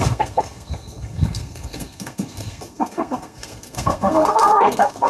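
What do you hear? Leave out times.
Chickens clucking in short bouts.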